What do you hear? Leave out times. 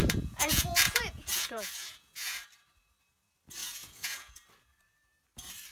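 Trampoline springs clinking and creaking with each bounce, with heavy low thuds from the mat.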